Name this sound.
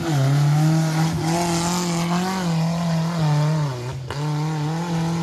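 jeep engine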